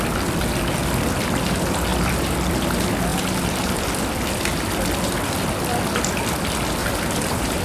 00061 - BONREPOS, 31500 Toulouse, France - boat lock
water, boat lock, road traffic, person speaking
pedestrian crossing, skateborder
Capatation ZOOMh4n
1 April 2022, 09:12